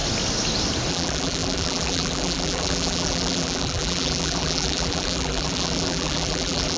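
A carbonated bath ball fizzing as it dissolves in a glass of water: a steady hiss scattered with tiny crackles of bursting bubbles.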